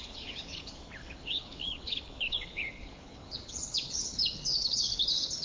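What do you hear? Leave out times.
Hot oil sizzling and crackling as green chilies and sliced onions fry in an aluminium pressure cooker.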